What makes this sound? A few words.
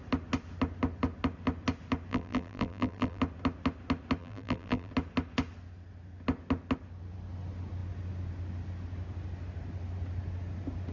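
dent repair tapping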